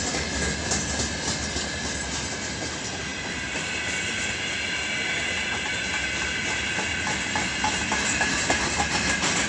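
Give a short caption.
Freight train of gondola wagons rolling past: a steady rumble and clatter of wheels over the rail joints.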